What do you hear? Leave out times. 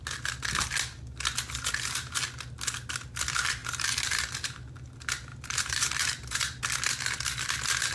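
Square-1 puzzle being turned rapidly by hand.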